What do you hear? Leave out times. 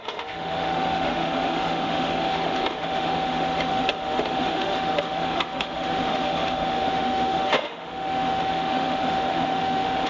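Steady drone of the waste-oil burner's electric air blower, a constant whine over a rushing noise. It breaks off briefly several times, and a few faint clicks sound over it.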